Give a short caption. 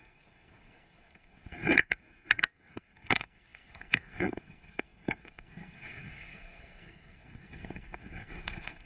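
Skis sliding and scraping over snow on a downhill run.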